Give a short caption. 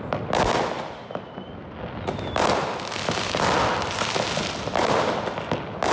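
Many fireworks and firecrackers going off across a city at once.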